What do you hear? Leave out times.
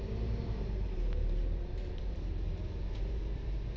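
Double-decker bus's diesel engine idling with a steady low rumble, heard from inside on the top deck.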